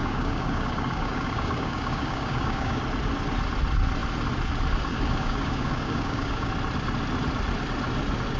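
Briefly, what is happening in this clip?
Force Gurkha's four-cylinder diesel engine running at low revs as the 4x4 crawls down a steep, rocky slope. It is steady.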